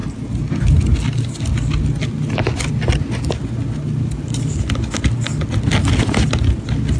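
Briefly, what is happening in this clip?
Dwarf hamster scrabbling among wooden sticks and cellophane: irregular small clicks, taps and rustling.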